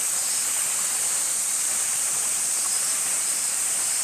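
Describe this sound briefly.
A steady, high-pitched sizzling drone of a summer cicada chorus that never lets up, with a few faint short chirps now and then.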